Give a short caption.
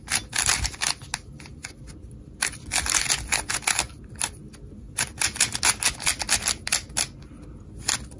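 New QiYi MS 3x3 magnetic speed cube being turned by hand: runs of quick plastic clicks and clacks as the layers turn, broken by short pauses.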